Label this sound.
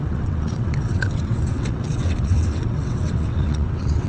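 eating ice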